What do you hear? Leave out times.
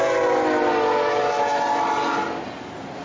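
Air horn of a BNSF GE Evolution-series freight locomotive sounding for a grade crossing.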